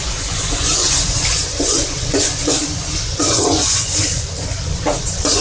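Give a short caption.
Slotted metal spatula stirring and scraping chicken gizzard pieces through a thick, wet masala gravy in an aluminium kadai. It makes irregular wet swishing strokes over a steady hiss from the pan.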